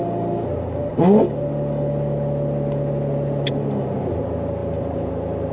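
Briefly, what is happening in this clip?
Infiniti G35's 3.5-litre V6 heard from inside the cabin through a custom 3-inch straight-pipe exhaust with no catalytic converters and only a Magnaflow muffler.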